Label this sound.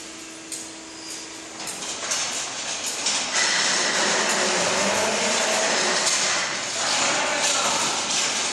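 hydraulic bollard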